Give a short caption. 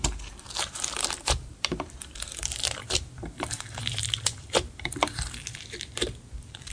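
Clear slime mixed with makeup, glitter and beads being stretched, folded and squished by hand in a glass dish, making sticky crackling and popping sounds that come in irregular runs with short pauses between.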